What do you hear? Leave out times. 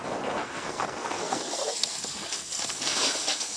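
Skiing down packed snow: an uneven scraping hiss of edges sliding over the snow, mixed with wind buffeting a hand-held camcorder's microphone.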